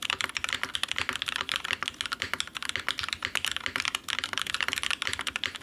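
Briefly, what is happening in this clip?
Fast, continuous typing on a Noxary 378 mechanical keyboard with lubed Cherry Top JWK Soho switches on Gateron Yellow springs, mounted on a 5mm polycarbonate plate and capped with GMK keycaps: a dense clatter of keystrokes.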